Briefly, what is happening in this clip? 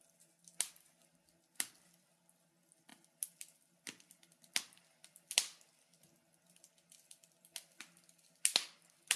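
Wood fire crackling in a stove: irregular sharp pops and snaps, a few loud ones among many faint ones, over a steady low hum.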